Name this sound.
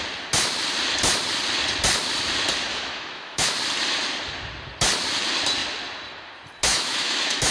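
rifle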